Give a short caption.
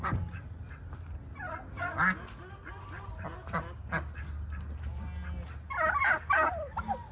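Domestic turkey toms gobbling, one rapid rattling gobble after another.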